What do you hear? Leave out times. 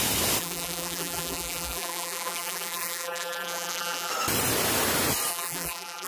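DeWalt abrasive chop saw cutting through mild steel rectangular tube: a loud, steady grinding of the cut-off wheel in the metal.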